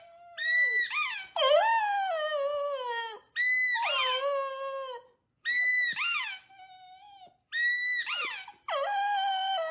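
Golden retriever puppy howling: about four howls in a row. Each opens on a high held note and then slides down into a lower wavering tone.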